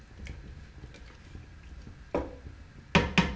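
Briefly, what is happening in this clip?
Wooden spoon knocked against the rim of a stainless steel cooking pot.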